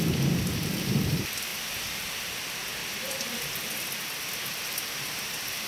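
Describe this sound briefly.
Heavy rain from a pre-monsoon nor'wester (kalbaisakhi) thunderstorm, falling as a steady hiss.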